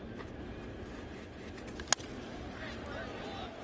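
A single sharp crack of a baseball bat meeting a pitch about two seconds in, the ball fouled off out of play, over a low steady ballpark background.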